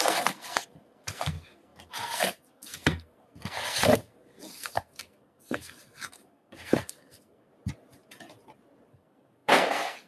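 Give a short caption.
A cardboard box of 2019 Topps Gypsy Queen baseball card packs being torn open and emptied, with bursts of tearing and rustling.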